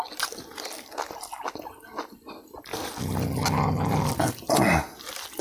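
Close-miked eating sounds: wet chewing and lip smacks while eating with the fingers, then a low drawn-out hum of about a second and a half from about three seconds in, and a short falling vocal sound near the end.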